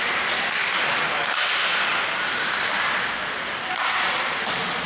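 Ice hockey game in a rink hall: spectators' chatter and calls over the steady hall noise, with a few sharp cracks of sticks and puck, about a second in, again shortly after, and around four seconds in.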